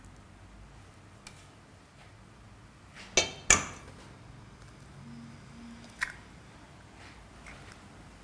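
An egg knocked twice against the rim of a stainless steel mixing bowl to crack it: two sharp knocks half a second apart with a brief metallic ring, then a smaller click a few seconds later.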